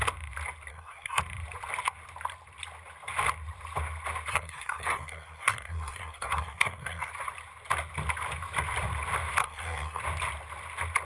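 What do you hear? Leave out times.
Water rushing and slapping against the hull of an RS600 sailing dinghy as it sails fast through chop, with frequent sharp hits of spray and waves on the deck. Wind buffets the deck-mounted camera's microphone in a steady low rumble.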